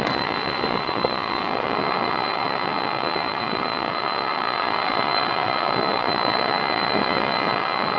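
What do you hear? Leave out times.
Boeing 747's jet engines running steadily at taxi power, a constant high whine over a broad roar.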